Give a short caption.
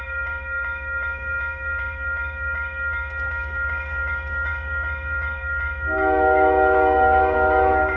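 Grade-crossing warning bell ringing steadily at a quick, even beat while an approaching Canadian Pacific diesel locomotive blows its horn for the crossing.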